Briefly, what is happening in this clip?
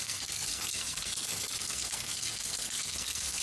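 Steady hiss of water with many small crackles throughout, over an uneven low rumble.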